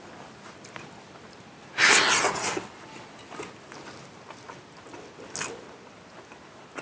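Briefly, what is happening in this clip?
Close-up eating sounds of a man eating rice and mustard greens by hand: wet chewing with frequent small smacking clicks.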